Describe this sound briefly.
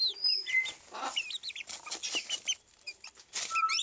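Young chickens dust bathing in their feed dish.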